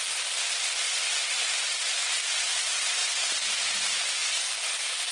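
Bottle gourd leaves, stems and potato pieces sizzling steadily in oil in a kadai.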